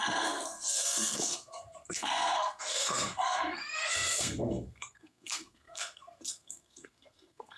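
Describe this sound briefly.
Close-up mouth sounds of eating rice and curry by hand: wet chewing and lip smacking in irregular bursts, with short pauses between mouthfuls.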